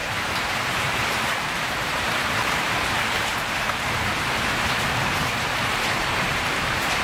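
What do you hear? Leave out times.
Steady storm rain.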